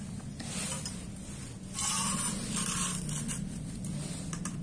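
Steel try square scraping and sliding over a steel plate as it is set in place for marking, in several short scrapes with a few light metal ticks.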